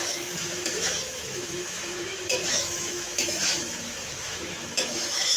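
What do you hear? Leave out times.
A spatula stirring and scraping vegetables around a metal kadai, with irregular scrapes and clinks against the pan over a low sizzle of frying.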